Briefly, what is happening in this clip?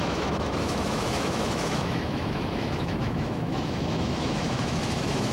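Steady drone of road and engine noise inside a moving vehicle's cabin, heard through a camcorder microphone.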